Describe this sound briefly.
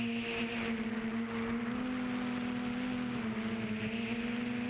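Brushless motors and propellers of an F330 quadcopter buzzing steadily, heard from the onboard camera, the pitch shifting up and down a few times as the throttle changes.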